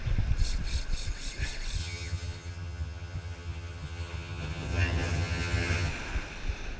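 Wind buffeting the microphone over surf breaking on rocks, with a spinning reel's drag clicking fast as a hooked yellowtail kingfish pulls line, from about a half to two seconds in.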